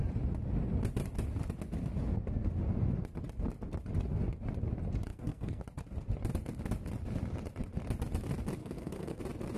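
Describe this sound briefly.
Fireworks display: a rapid, continuous barrage of bangs and crackling from many shells and effects bursting at once.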